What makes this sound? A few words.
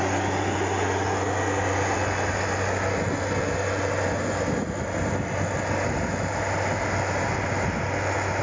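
sprayer engine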